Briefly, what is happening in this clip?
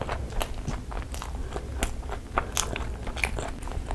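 Close-miked biting and chewing of a chicken shawarma wrap: a steady run of small crunches and wet mouth clicks, over a steady low hum.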